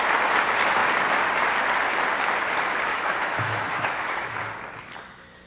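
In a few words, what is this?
applause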